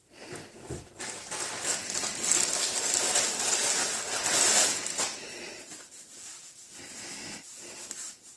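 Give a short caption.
Rustling and rubbing as a coiled bundle of paracord is handled and turned over in the hands.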